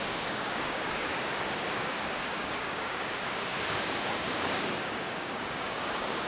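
Steady, even rushing noise of ocean surf.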